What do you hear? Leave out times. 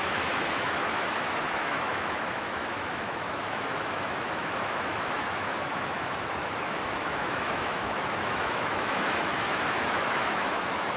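Wind blowing through a field of tall grass: a steady rushing hiss that swells and eases in slow gusts several times.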